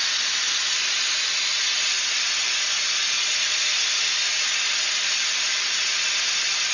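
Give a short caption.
Compressed air hissing steadily out of a held-open air blow gun on a hose from a Northstar 8-gallon air compressor, bleeding down the tank pressure.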